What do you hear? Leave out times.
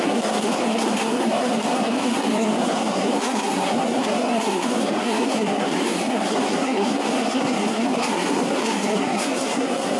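Passenger train running at speed: a steady rumble of wheels on the rails.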